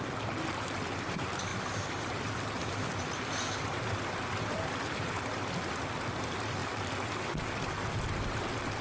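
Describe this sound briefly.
Steady hiss of running water.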